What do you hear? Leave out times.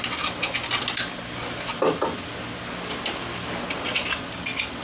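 Scattered small clicks and taps of objects being handled.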